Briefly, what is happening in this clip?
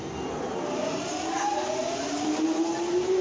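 London Underground trains on the platform: a train's motor whine falls in pitch as it slows.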